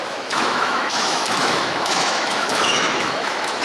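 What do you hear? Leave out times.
Squash rally: the ball cracking off rackets and slapping the front wall and glass at an irregular pace, with short squeaks of court shoes on the wooden floor, echoing in a large hall.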